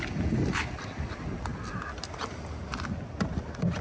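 A J1772 charging connector with its Tesla adapter being handled and plugged into a Tesla Model 3's charge port. There are scattered small plastic clicks and knocks, then one sharper clunk near the end as it goes in.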